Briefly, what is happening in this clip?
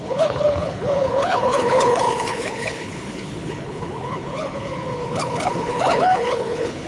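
Radio-controlled model speed boat's motor running flat out, a steady high whine whose pitch drifts up and down as it races, over the hiss and splash of spray from the hull.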